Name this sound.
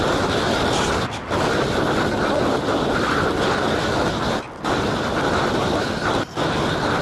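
blowtorch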